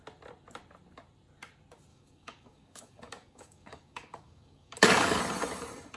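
A few light clicks, then a Ninja countertop blender pulsed twice near the end, chopping fresh basil with olive oil: the motor starts suddenly about five seconds in and fades over about a second, then starts again, louder, with a whine that rises and falls.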